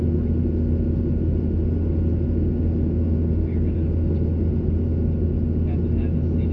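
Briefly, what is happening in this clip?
Steady cabin drone of a Boeing 737-800 in flight: the CFM56 jet engines and airflow make a constant roar with a low hum and a few steady tones, level throughout. Faint voices of other passengers come and go under it.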